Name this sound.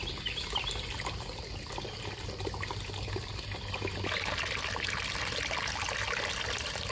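campfire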